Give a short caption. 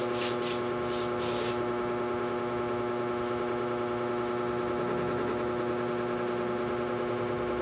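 Steady electrical hum made of several even tones.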